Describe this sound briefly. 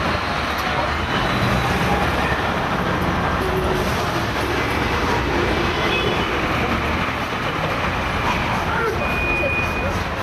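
Busy street at night: steady traffic noise from passing cars, with people talking.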